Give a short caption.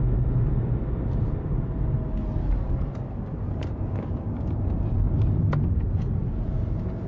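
Road and engine noise inside a moving car's cabin: a steady low hum.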